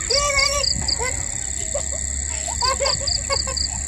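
Outdoor evening ambience of animal calls: a steady high-pitched drone and a regular high chirp about four times a second, with a single honk-like call about half a second in and a burst of short squeaky calls around two and a half seconds in.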